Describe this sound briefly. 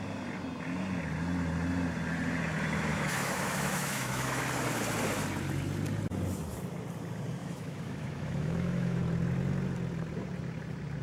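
Engines of off-road 4x4 SUVs driving along a dirt track toward the camera, engine pitch rising and falling repeatedly as they rev and ease off.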